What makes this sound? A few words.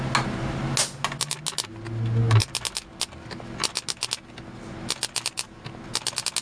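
piezo igniter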